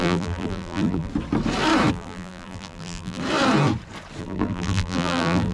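Oars of a wooden river boat worked in steady strokes, a surge of sound with each stroke, four strokes about two seconds apart.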